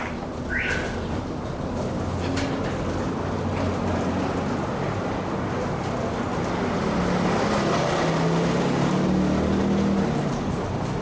Mea Shearim, Jerusalem, Israel - Passage from courtyard to street
Passage from courtyard to street